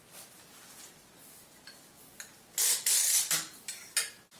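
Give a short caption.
Handling noises as a vacuum cleaner's metal telescopic tube is unpacked: clinks, knocks and rustling of plastic wrapping, in two busy spells with a quieter pause between them.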